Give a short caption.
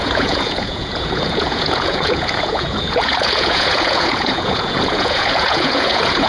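Small sea waves washing over a low concrete slab at the water's edge and trickling off it.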